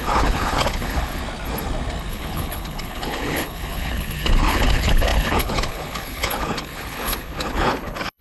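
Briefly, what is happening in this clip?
Mountain bike descending a rough dirt and rock trail: tyres rumbling over the ground while the bike rattles.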